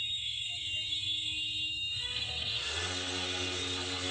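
Vehicle horns and a steady high-pitched alarm-like tone from jammed traffic. A long, deeper horn blast starts about three seconds in and holds for nearly two seconds.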